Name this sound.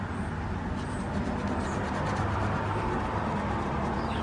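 vehicle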